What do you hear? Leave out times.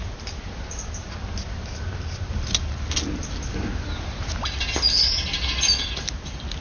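Small birds chirping in short, repeated high phrases, with scattered light clicks of a knife cutting onion and garlic held in the hand, over a steady low rumble.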